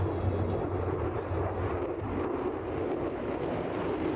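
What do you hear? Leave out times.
Lockheed Martin F-22 Raptor's twin Pratt & Whitney F119 turbofan engines, loud jet noise during an aerobatic display.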